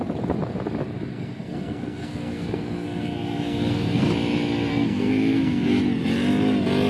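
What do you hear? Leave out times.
Quad bike engines revving on a sand dune, their pitch rising and falling as the throttle opens and closes, with wind buffeting the microphone.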